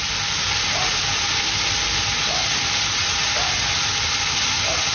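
Chicken, tomato and onion sizzling steadily in a non-stick frying pan over a gas flame, with light scrapes of a wooden spatula stirring the food about once a second.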